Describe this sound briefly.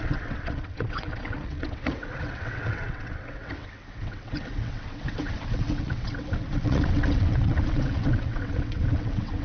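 Wind buffeting the camera microphone, mixed with knobby tyres rolling over a dirt-and-grass trail and light rattles and knocks from the electric mountain bike as it descends.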